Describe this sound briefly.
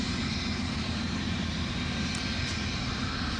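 Two GE Genesis diesel-electric locomotives hauling a passenger train, their engines making a steady drone as they run.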